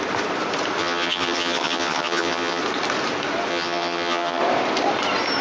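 Herring gulls scuffling over bread on a flat roof: a cluster of sharp taps in the first half, then a faint call in the second half.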